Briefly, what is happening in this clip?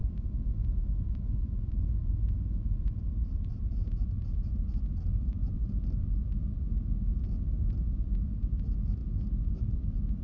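Cessna 310Q's twin six-cylinder piston engines idling as the plane rolls out and taxis slowly after landing, a steady low rumble heard inside the cockpit.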